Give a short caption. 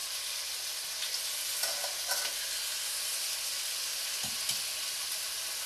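Bone-in lamb shoulder pieces sizzling as they are seared in hot oil in a stainless steel pot over medium-high heat.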